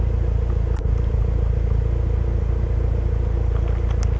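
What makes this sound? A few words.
car engine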